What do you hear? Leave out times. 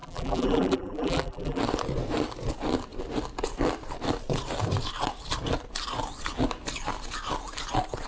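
Compacted shaved ice crunching close to the microphone as it is bitten, chewed and crumbled in the fingers: a dense, continuous run of crisp crackles and crunches.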